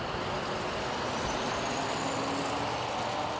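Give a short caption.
Scania V8 truck with a semi-trailer passing close by and pulling away: engine running under tyre and road noise.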